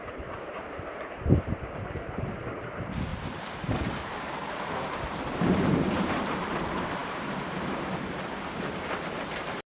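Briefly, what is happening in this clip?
Heavy thunderstorm downpour: a steady hiss of rain.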